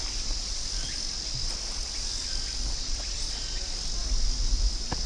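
Steady, high-pitched drone of insects singing in chorus.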